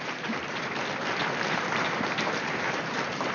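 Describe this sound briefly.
Audience applauding.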